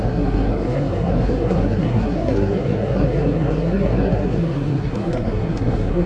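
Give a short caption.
Farm tractor's engine and drivetrain running steadily, heard from inside the cab.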